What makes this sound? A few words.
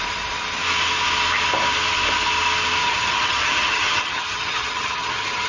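band saw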